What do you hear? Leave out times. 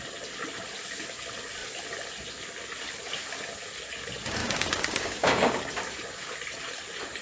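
Steady running water.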